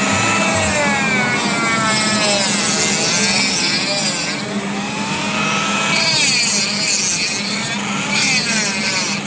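Small rotary tool with a cutting disc grinding through a hardened plaster cast on a dog's leg. Its whine wavers up and down in pitch as the disc bites into the plaster, over a gritty hiss of cutting. The set plaster is being cut open to free the leg and keep the cast as a splint mould.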